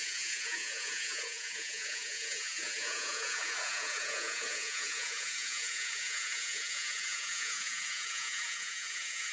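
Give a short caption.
Hot oil sizzling steadily around a whole chicken deep-frying in a pot, with a constant fine crackle.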